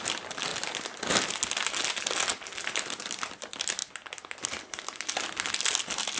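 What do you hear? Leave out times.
Clear plastic bag wrapping crinkling and rustling in continuous, irregular crackles as it is handled and pulled off a model boat hull.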